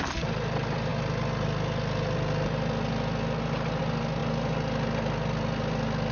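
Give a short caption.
A battery-powered toy remote-control excavator's small motors and gears run with a steady hum.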